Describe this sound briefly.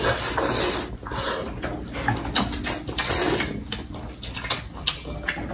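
Close-up slurping of bún bò Huế rice noodles and broth with chewing, in short irregular bursts, with light clicks of chopsticks and spoons against bowls.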